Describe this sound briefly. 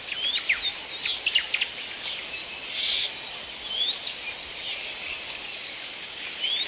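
Mixed wild birdsong, many short chirps and whistles.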